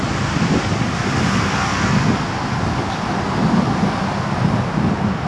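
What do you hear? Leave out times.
City traffic heard from a moving bicycle: steady road noise of passing cars with wind on the microphone.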